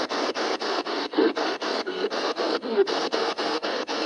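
P-SB7 spirit box sweeping through radio stations: bursts of static chopped about six or seven times a second, with brief snatches of broadcast sound caught between them.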